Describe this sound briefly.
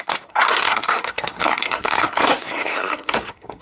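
Plastic action-figure packaging being handled and pulled apart: rapid rustling, crinkling and clicks of the plastic tray as the figure is worked free.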